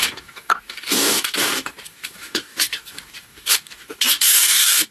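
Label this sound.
cordless drill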